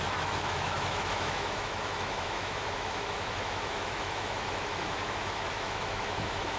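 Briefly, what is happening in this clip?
Diesel engines of a Kiha 220 railcar idling in a steady low rumble.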